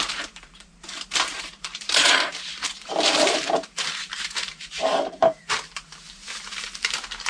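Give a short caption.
Plastic bag of dry brown breadcrumbs crinkling and rustling as the crumbs are poured and measured into a plastic jug.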